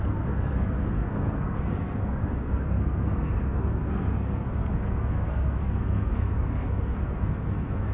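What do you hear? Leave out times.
Steady low outdoor rumble, with faint light ticks now and then.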